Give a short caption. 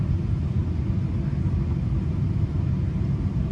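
Steady low roar inside the cabin of a Boeing 787 on final approach, airflow and engine noise heard through the fuselage with the flaps extended for landing.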